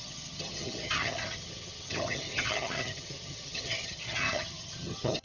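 A metal spoon stirring Spanish rice in a steel pot of cooking liquid, scraping the pot in irregular strokes roughly once a second, over a steady sizzling hiss. The loudest stroke comes just before the end.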